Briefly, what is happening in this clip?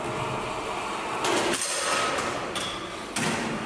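Air rifles firing: four sharp cracks at uneven intervals, each with a short ring after it.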